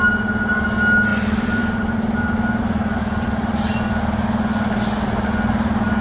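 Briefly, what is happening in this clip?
Spartan ERV MetroStar fire trucks' diesel engines running as the rigs back into the station bays.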